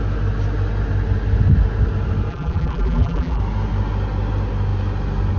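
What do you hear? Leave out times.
An engine idling steadily with a low, even rumble, with faint voices under it.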